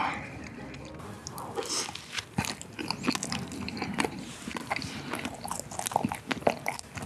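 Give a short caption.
Close-miked chewing of a soft, cream-filled Knotted vanilla cream donut.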